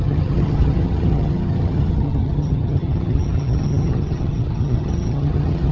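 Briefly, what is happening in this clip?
Single-deck bus engine and road noise heard from inside the passenger saloon while the bus is driving, a steady low rumble.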